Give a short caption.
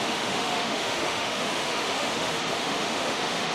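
Waterfall, a steady, even rush of falling water.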